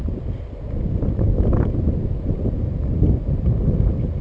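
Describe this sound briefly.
Wind buffeting the microphone of a camera on a moving bicycle.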